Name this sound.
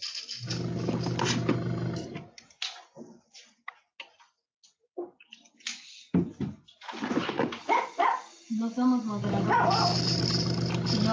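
airbrush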